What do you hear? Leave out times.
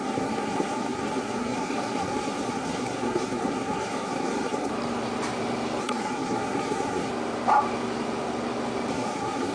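Epoxy die bonder (West Bond 7200CR) running with a steady hum of several tones.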